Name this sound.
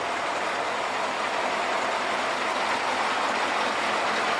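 truck engine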